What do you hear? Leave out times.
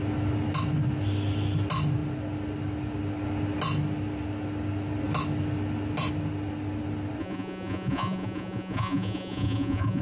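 Kitchen knife slicing and dicing fresh ginger on a hard board: about a dozen sharp knocks at irregular intervals over a steady low hum. The knife is an old cheap one that the cook suspects has gone blunt.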